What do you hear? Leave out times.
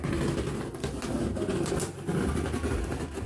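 Packing tape on a cardboard box being slit along its seam, a fast crackling rasp as the tape splits and peels from the cardboard.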